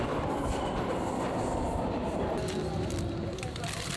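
Vienna U-Bahn train running on the U1 line: a loud, steady rumble of wheels on rails that eases slowly, with a faint whine coming in after about two and a half seconds.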